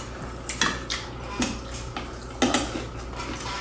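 Scattered light knocks and clicks of kitchen food preparation, about five separate taps spread over a few seconds, a couple of them with a dull thud.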